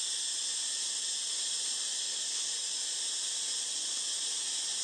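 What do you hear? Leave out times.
A steady, high-pitched hiss made of several shrill bands, holding an even level with no breaks or separate calls.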